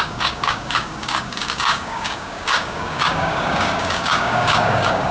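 Rubik's Cube being twisted by hand, its plastic layers clicking as they turn: quick clicks about four a second at first, then more spaced out.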